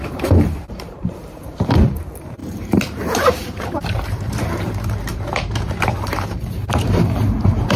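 Books and notebooks being set down and handled on a wooden floor: a series of thuds, the loudest two in the first two seconds, with softer knocks and paper rustling between them.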